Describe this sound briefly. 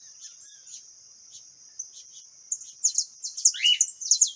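Saffron finches (canário-da-terra) chirping, with many quick, high chirps in dense bursts over a steady, high insect buzz.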